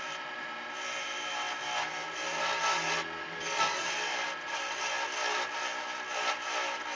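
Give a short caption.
Wood lathe running with a steady hum while a flat chisel held on the tool rest scrapes into the spinning wooden handle blank, cutting decorative grooves.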